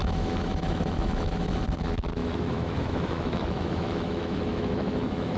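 Helicopter turbine and rotor running loud and steady at close range, heard through the open door with wind buffeting the microphone.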